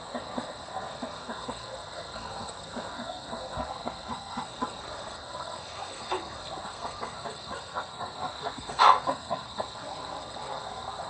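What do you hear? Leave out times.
Domestic chickens clucking softly and repeatedly.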